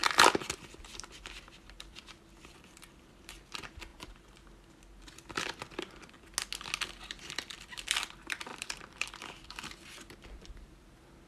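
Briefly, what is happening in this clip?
Plastic wrappers of 2020 Panini Mosaic football card cello packs crinkling and tearing as they are ripped open and handled, in irregular bursts with short lulls between.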